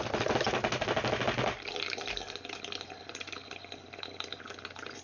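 Carbonated soda fizzing and being sipped from an aluminium can in one long sip. A dense crackle for about two seconds gives way to a softer fizz that fades near the end.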